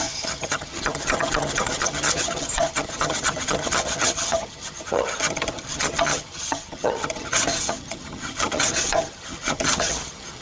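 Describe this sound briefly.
Wide Korean hanok chisel pushed by hand, paring across a wooden beam: a quick run of short scraping strokes as shavings peel off the wood.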